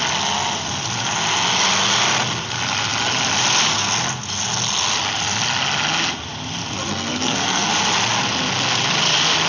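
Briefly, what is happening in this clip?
Several demolition-derby pickup trucks' engines running loud and revving, rising and falling over and over as the trucks drive and ram each other.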